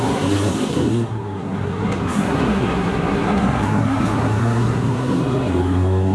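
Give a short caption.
Antique fire trucks driving past one after another, their engines running with a low steady drone.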